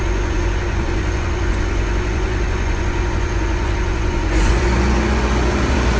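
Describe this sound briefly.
Kobelco SK135SR excavator's diesel engine running steadily.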